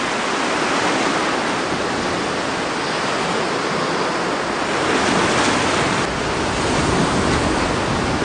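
Small sea waves washing onto a sandy beach: a steady surf hiss that swells a little about five seconds in.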